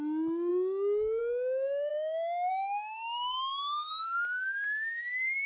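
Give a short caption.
Test-tone frequency sweep played from a cassette through the Toshiba RT-8930S boombox's speakers. A single pure tone climbs steadily from low bass to a high whistle, with fainter overtones above it.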